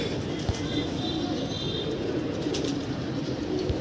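A large flock of domestic pigeons cooing, many low calls overlapping in a steady chorus.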